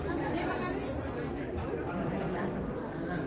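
Dense crowd chatter: many people talking at once in a packed, jostling crowd, with a steady level and no single voice standing out.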